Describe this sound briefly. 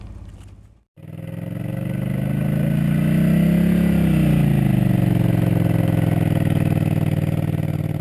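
ATV engines revving, in five short clips that cut off abruptly; the pitch rises and falls with the throttle, and the last clip holds a steadier low running note.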